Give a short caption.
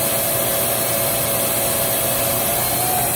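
Riccar R25 upright vacuum running steadily, its brush roll on the low hard-floor speed and turning in place on carpet, which may make the brush roll motor work a little harder.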